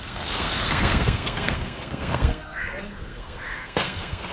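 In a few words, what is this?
rustling leaves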